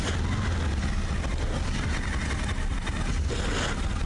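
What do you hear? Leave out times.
Motorcycle being ridden at a steady pace, its engine running under loud, steady wind rush on the onboard camera's microphone.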